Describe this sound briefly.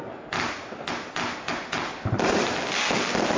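A 200-shot compound fireworks cake firing.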